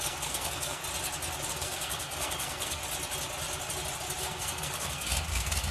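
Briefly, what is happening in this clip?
Cammed LS7 V8 of a 2006 Corvette Z06, through long-tube headers and Mild-to-Wild valved mufflers, idling with a lopey big-cam idle.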